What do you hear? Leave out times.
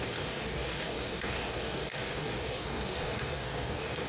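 About eight isolated clicks from a computer mouse and keyboard, spaced irregularly.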